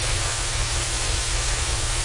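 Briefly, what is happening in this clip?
Loud, steady static hiss over a low hum, with no distinct sounds standing out.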